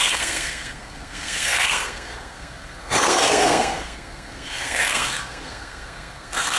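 A man breathing hard from exertion: five short, noisy breaths, roughly one every one and a half seconds, the strongest a little past two and a half seconds in.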